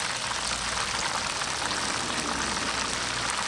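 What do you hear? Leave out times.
Battered strips deep-frying in a wide pan of hot oil.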